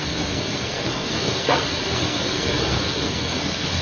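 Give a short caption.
Chopped onion and peppers sizzling steadily in olive oil in a non-stick frying pan.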